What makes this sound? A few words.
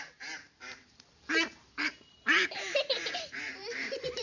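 duck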